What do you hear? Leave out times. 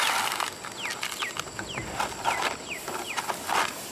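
Steady high-pitched insect calling.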